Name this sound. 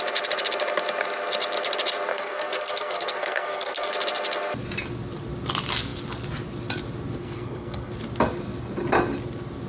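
knife spreading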